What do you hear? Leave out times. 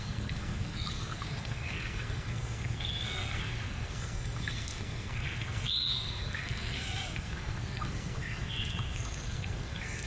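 Birds calling in bushland with scattered short chirps over a steady low background rumble.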